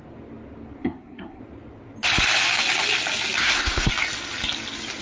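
Sliced onions dropped into hot oil in a kadai: a sudden loud sizzle breaks out about two seconds in and keeps crackling, slowly easing, with a few soft knocks before it and low thumps as the onions land.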